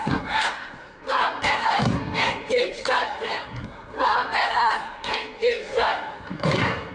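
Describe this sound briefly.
A cheerleading squad shouting a chant in unison, punctuated by sharp stomps and claps on a wooden gym floor.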